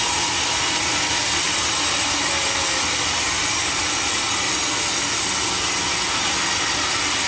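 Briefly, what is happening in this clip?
Band sawmill running and sawing lengthwise through a large teak beam.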